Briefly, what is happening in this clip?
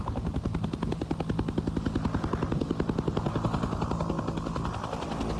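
Bell UH-1 'Huey' helicopter running on the ground, its two-bladed main rotor turning with a fast, steady chop over a continuous engine drone.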